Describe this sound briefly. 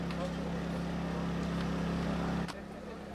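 A steady, loud low motor hum with people's voices faint in the background.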